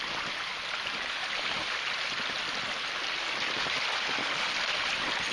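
A small woodland stream running over rocks, a steady rushing and splashing that grows a little louder toward the end.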